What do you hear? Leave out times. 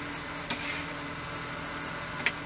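A steady mechanical hum with scattered sharp clicks and clinks.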